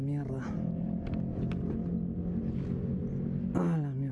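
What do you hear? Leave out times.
Motorcycle engine heard from the rider's helmet camera, running at a steady cruise under a rush of wind.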